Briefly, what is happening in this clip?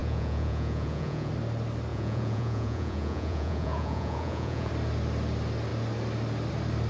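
Tractor engine running with a steady low drone, loud and close.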